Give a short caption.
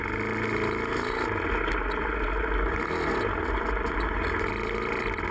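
Dirt bike engine running hard on a steep, rough trail, the revs rising and falling again and again as the throttle is worked.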